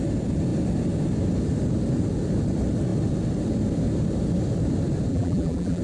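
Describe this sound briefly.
Airbus A330-200 cabin noise in flight, heard from a window seat: a steady low rumble of jet engines and rushing air, unchanging throughout.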